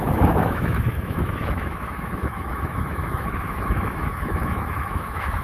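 Wind buffeting the microphone of a camera carried at racing speed in a bunch of cyclists, a steady low rushing noise.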